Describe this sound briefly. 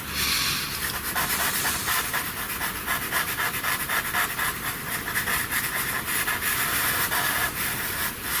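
Faber-Castell Pitt pastel pencil scratching across pastel paper.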